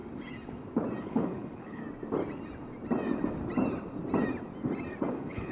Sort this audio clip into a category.
Soundscapes > Urban